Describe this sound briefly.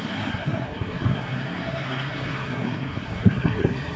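A steady low engine hum with wind rumbling on the microphone.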